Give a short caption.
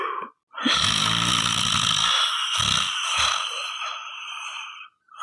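A person snoring.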